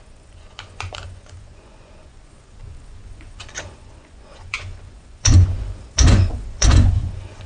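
Screwdriver tips clicking and scraping against the plastic throttle housing of a Homelite string trimmer as it is pried apart to free the trigger. Near the end come three loud knocks in quick succession.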